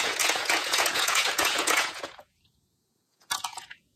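Protein shake being shaken hard in a shaker bottle: a fast run of rattling knocks that stops about two seconds in. A brief handling sound follows near the end.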